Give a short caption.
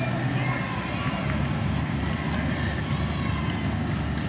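Indistinct voices of players and onlookers across an open cricket field, none clear enough to make out. A steady low rumble runs underneath.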